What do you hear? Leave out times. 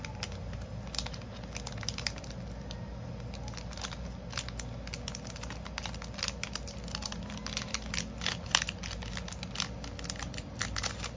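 Clear plastic packaging bag crinkling and crackling as a soap bar is handled, slipped in and the bag folded, in many quick irregular bursts over a steady low hum.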